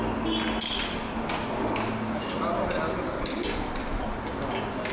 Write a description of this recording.
This recording is one of a series of recording mapping the changing soundscape of Saint-Denis (Recorded with the internal microphones of a Tascam DR-40).